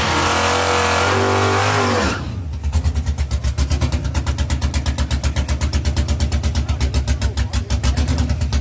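A race car running down the drag strip, loud, its engine note falling about one and a half seconds in as it comes off the throttle. Then a drag-race Chevrolet Camaro idles at the starting line with a choppy, evenly pulsing lope.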